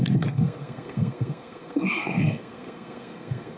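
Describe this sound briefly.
Steel hive tool prying apart stacked wooden beehive boxes.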